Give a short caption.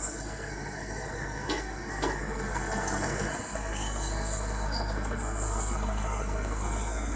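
Timber lorry's diesel engine running steadily to drive its hydraulic log crane, with a few sharp knocks as oak logs are gripped, swung and set down.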